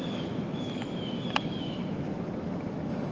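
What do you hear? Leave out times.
Outdoor woodland ambience: a steady background hiss with many short, scattered bird chirps.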